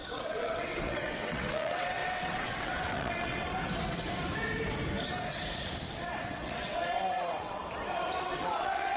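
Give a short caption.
A basketball bouncing repeatedly on a hardwood gym floor during play, with players and spectators calling and talking throughout, all echoing in a large hall.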